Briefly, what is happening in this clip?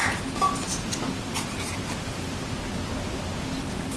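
A small plastic blush compact being handled and opened.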